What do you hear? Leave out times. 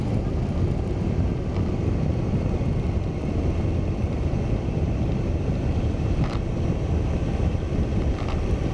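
Moto Guzzi Stelvio motorcycle cruising at steady speed, its V-twin engine running under a loud, steady rush of wind and road noise.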